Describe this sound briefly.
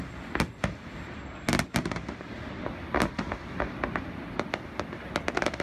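Fireworks display: aerial shells bursting in many sharp bangs at irregular intervals, some in quick clusters, over a steady rushing background noise.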